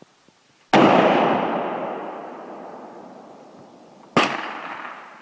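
Rifle gunfire: a loud Mosin-Nagant 7.62×54R shot about half a second in, its report trailing off over about two seconds, then a second, quieter shot about three seconds later.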